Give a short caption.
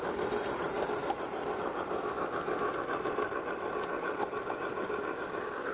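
Gauge 1 model steam train running along the track, with wheel clicks over the rail joints and a steady hum, against the chatter of a crowded hall.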